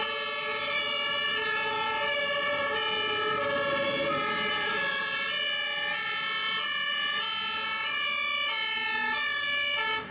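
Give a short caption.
German two-tone fire-engine sirens from several fire trucks, each alternating between a high and a low note, out of step with one another.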